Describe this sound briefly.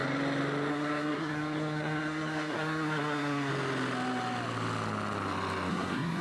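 Semi truck's big diesel engine running loud and hard under heavy load while pulling a weighted sled.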